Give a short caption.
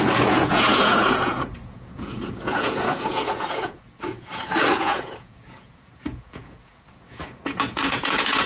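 Plastic LEGO pieces and minifigures handled and set down on a tabletop: rubbing and light clicking in several separate bursts.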